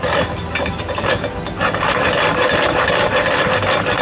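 Rapid, irregular mechanical clicking and rubbing as the lower unit of a small four-stroke outboard motor is handled around its gear case and propeller. The clicks grow denser over the last couple of seconds and stop abruptly.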